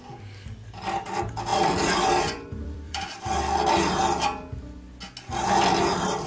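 Hand file rasping on a pointed tooth of a one-man crosscut saw, shaping the tooth: a light stroke at first, then three long strokes of about a second each with short pauses between.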